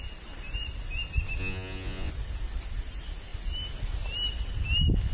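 Steady high-pitched insect drone with scattered short high chirps, over a low rumble; a single thump about four and a half seconds in.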